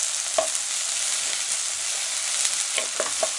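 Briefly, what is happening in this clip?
Food sizzling in hot oil in a frying pan, with scattered light clicks of stirring.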